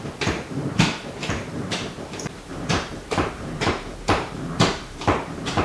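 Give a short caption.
Sneaker toe tapping on a wooden floor.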